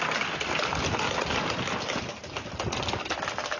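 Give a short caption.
Many balls rolling and rattling down a marble-run chute and track in a dense, rapid clatter.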